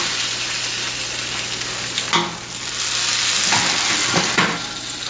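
Fresh Hatch green chilies sizzling with a steady hiss as they char on the top oven rack under the element. Metal tongs click against the rack three times as they are lifted off.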